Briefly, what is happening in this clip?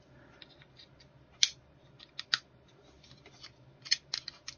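A handful of short, sharp plastic clicks and taps as small plastic model-kit parts.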